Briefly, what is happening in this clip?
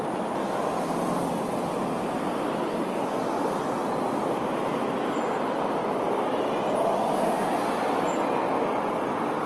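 Steady road traffic noise from a queue of cars, vans and a lorry in a street, rising in a few swells as vehicles pull away and pass.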